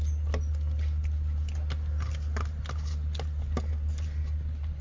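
Eating by hand: irregular wet clicks and smacks of chicken being bitten and chewed and of fingers working curried rice on steel plates, over a steady low rumble.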